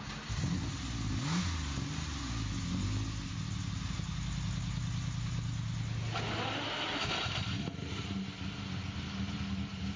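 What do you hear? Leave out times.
Ferrari 275 GTB/4's quad-cam V12 running at idle through its quad exhausts, with the throttle blipped several times so the revs rise and fall.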